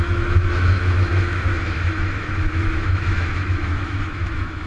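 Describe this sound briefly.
Dirt bike engine running under way on a gravel road, its pitch rising and falling several times as the rider accelerates and shifts, over a constant low rumble.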